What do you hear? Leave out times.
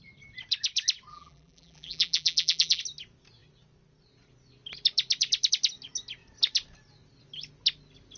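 Bar-winged prinia (ciblek) singing in the rapid drilling trill called 'ngebren'.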